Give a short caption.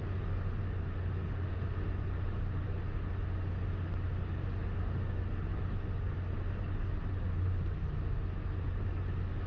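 Steady running noise inside a moving passenger train coach: wheels on the track and the train's drone, with a strong, steady low hum underneath.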